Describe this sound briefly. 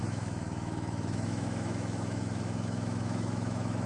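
Small single-cylinder go-kart engine idling.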